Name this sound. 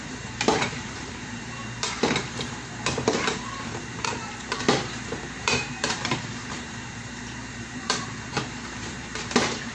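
spatula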